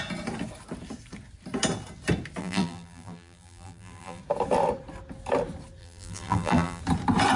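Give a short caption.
A replacement painted metal coolant pipe being worked into place in an engine bay: irregular knocks, clunks and scraping as the pipe rubs and bumps against hoses, brackets and body panels.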